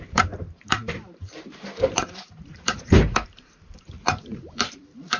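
Hammer striking a conch shell again and again, sharp knocks about two a second, knocking a hole about an inch and a half long near the tip of the shell to get at the meat. One blow a little before three seconds in is a heavier, deeper thud.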